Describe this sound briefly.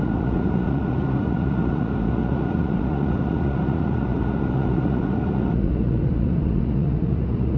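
Boeing 737-800 cabin noise in flight, heard by the over-wing window: the steady rush of its CFM56 turbofan engines and airflow, with a steady high whine and a low hum.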